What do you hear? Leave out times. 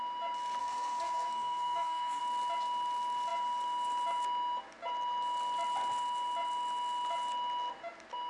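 Electrosurgical (diathermy) unit's activation tone.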